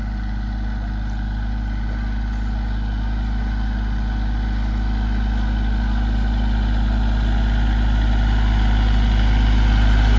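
Small compact tractor's engine running steadily at low speed, growing gradually louder as it approaches.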